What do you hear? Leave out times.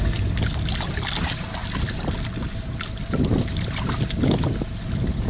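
Small wooden outrigger fishing boat (jukung) on the sea: a steady hum over a low rumble, with frequent short splashes and knocks against the hull.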